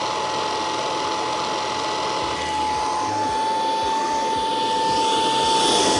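Proscenic P11 cordless stick vacuum running with its motorised mini upholstery brush spinning: a steady high motor whine over a rush of air, getting a little louder about five and a half seconds in as the brush works the fabric.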